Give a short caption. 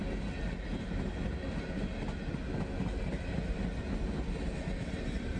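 Long freight train rolling past close by: a loud, steady run of wheel-on-rail noise from the passing cars, with no horn.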